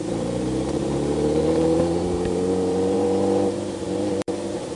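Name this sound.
motorcycle engine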